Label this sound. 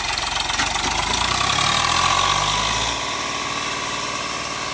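tractor engine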